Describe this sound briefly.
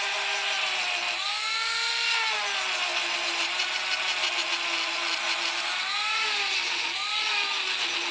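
Light scraping and scattered clicks of paint being scraped off a steel cleaver blade.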